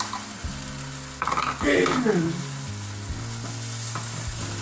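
Broccoli, cauliflower and other vegetables sizzling in a hot skillet as they are stirred with a wooden spatula.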